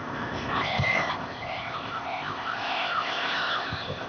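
Distant voices shouting calls across a rugby league field over open stadium noise, with a single dull thump about a second in.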